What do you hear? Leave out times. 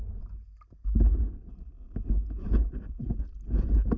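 Muffled underwater rumbling and irregular knocks of water moving around a freediver's camera as he swims up with a speared Nile tilapia on the line.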